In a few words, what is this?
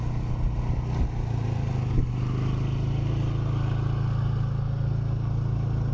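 engine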